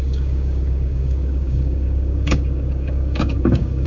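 Car engine running steadily, heard from inside the cabin as a low hum. A few sharp clicks and knocks come about two and a half and three and a half seconds in.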